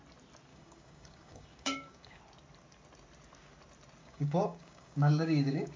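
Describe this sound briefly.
Metal spoon stirring a thick curry in a metal pot: a quick run of sharp clinks and scrapes against the pot.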